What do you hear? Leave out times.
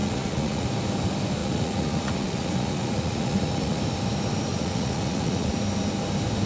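Steady cabin noise inside an Airbus airliner on approach: an even rush of airflow and jet-engine drone with a faint constant whine.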